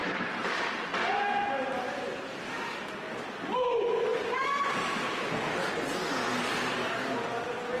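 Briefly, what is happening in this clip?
Unintelligible shouts and calls from spectators and players in an indoor ice hockey rink, scattered through the whole stretch, with occasional thuds from play on the ice.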